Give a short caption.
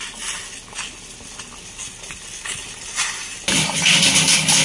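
A steel pot of dried peas boiling hard on a gas burner.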